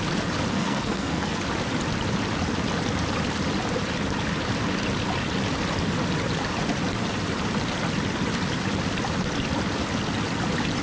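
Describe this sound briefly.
Mountain waterfall pouring down a rock face: a steady, unbroken rush of falling water.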